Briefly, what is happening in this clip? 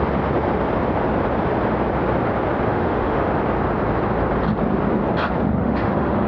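Maule M7-235-C light airplane on a low approach and landing, its engine and propeller running steadily under heavy rushing wind noise on an outside-mounted camera.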